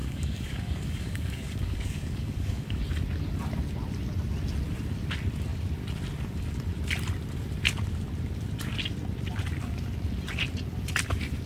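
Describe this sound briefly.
Wind buffeting the microphone in the open as a steady low rumble.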